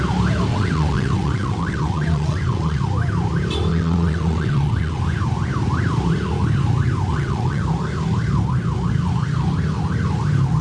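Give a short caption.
Many motorcycle engines running together, a steady low sound.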